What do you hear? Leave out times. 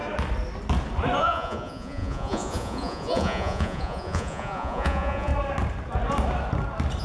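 A basketball bouncing on a hardwood court and the voices of players in a large, echoing sports hall.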